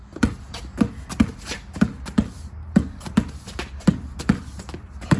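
A basketball being dribbled on pavement: a steady run of bouncing thuds, about two a second.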